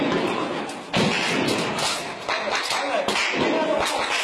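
Gunfire: several sharp shots about a second apart, with shouting voices between them.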